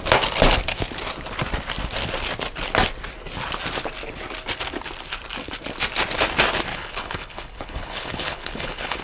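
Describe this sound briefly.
Packaging being unwrapped by hand: irregular crinkling and rustling.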